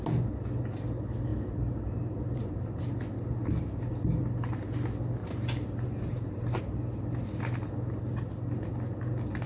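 Desk handling noise: a sharp knock just after the start and two dull thumps around four seconds in, then light taps and scrapes as a small boxed SSD is turned over in the hands, over a steady low hum.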